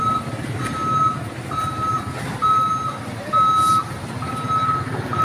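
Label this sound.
reversing alarm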